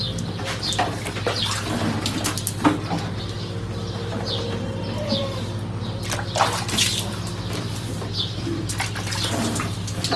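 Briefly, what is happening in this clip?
Water dripping and trickling in small splashes over a steady low hum.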